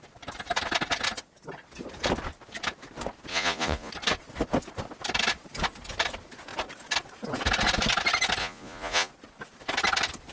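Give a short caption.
Irregular metal clanks, clicks and scraping as a six-cylinder engine is worked free and lifted out of its engine bay on a shop crane and ratchet straps.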